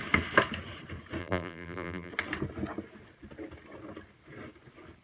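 Fabric rustling and handling noise of a soft duffel bag being pulled and tilted as an RC truck is worked through its pouch opening. A few sharp knocks and clicks stand out in the first three seconds, and it grows quieter toward the end.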